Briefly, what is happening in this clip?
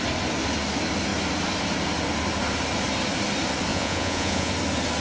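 BNSF freight train's diesel locomotives coming out of the Cascade Tunnel and passing close, engines running hard with a steady whining hum.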